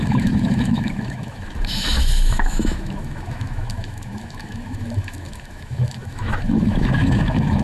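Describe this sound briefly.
Scuba diver breathing through a regulator underwater.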